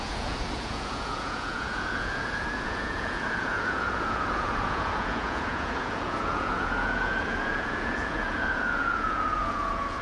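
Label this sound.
fire engine siren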